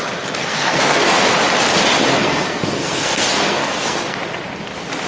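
Paper costume rustling and crinkling as the dancer moves in it. It swells loudest about a second in, then fades with a few small crackles.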